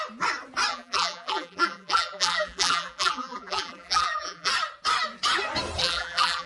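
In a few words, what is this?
dog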